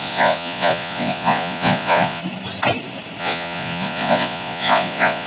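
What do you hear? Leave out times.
Computer keyboard being typed on: faint, irregular key clicks.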